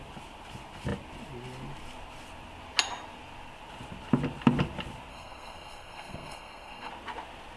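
Light clinks and knocks of a pastry brush dabbing melted butter from a small bowl onto a waffle iron's plates, with a sharp click about two and a half seconds in and two louder knocks near the middle.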